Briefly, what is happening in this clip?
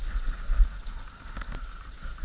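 Mountain bike ride heard from a helmet-mounted camera: wind buffeting the microphone and the bike rattling over a leaf-covered dirt trail, a low uneven rumble with irregular knocks and a steady faint high hum underneath.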